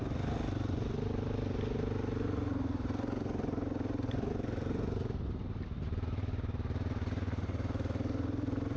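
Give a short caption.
Dirt bike engine running continuously, its pitch wavering slightly with the throttle.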